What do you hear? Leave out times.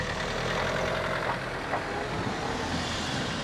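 Cars driving over a level crossing one after another, engines running and tyres rolling past close by.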